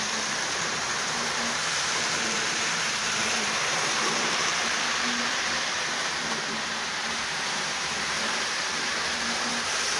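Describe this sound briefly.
Hornby model trains running on the layout's track: a steady whirring, rolling noise of small motors and wheels on rail, with a low hum that comes and goes.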